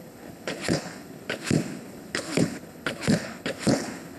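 Arrows from a dual-cam compound bow hitting an archery target five times, about three-quarters of a second apart. Each sharp hit comes about a fifth of a second after a fainter snap, the bow releasing the shot.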